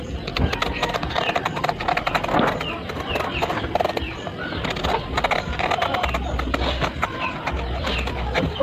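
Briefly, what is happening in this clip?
Scattered sharp knocks of a knife on a wooden chopping board as a patola (sponge gourd) is cut and peeled, over a background of clucking chickens and chirping birds.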